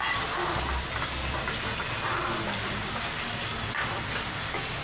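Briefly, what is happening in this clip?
Chili-and-tamarind gravy sizzling in hot oil in an aluminium kadai while a steel ladle stirs it, knocking against the pan a few times.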